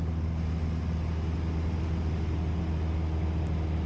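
Piston engine and propeller of a high-wing single-engine light aircraft droning steadily in flight, heard from inside the cockpit.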